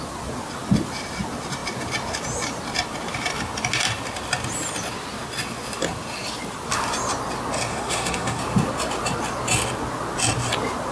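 Hand carving gouge paring walnut: quiet scraping cuts as flutes are carved into the wood, with several sharp clicks, the loudest a third of the way in.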